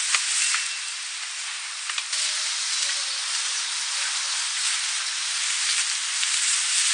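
Hot oil in a wok sizzling around a small piece of batter: a steady hiss with scattered sharp crackles and pops, getting busier near the end.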